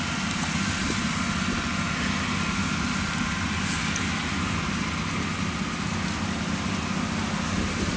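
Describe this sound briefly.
Claas Lexion 760 TT combine harvester running steadily under load, its engine and threshing machinery going while it harvests maize and unloads grain through the side auger.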